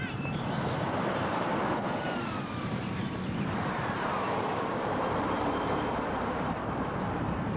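City street traffic: cars driving past over a steady rumble, their engine tone falling in pitch as each one goes by, twice in the middle of the stretch.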